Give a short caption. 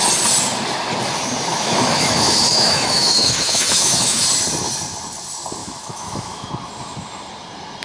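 WAP7 electric locomotive sounding two long horn blasts.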